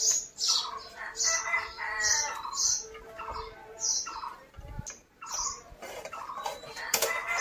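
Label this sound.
bird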